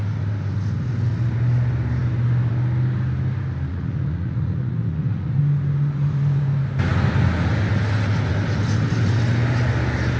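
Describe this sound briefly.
Diesel locomotive engine running steadily with a low hum.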